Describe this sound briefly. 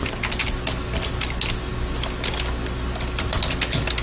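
Typing on a computer keyboard: a run of irregular key clicks with short pauses between them.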